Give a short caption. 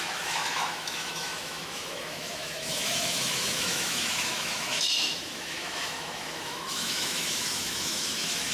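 Kitchen tap running into a steel sink while a clay pot is rinsed and filled under the stream, the splashing changing as the pot is moved.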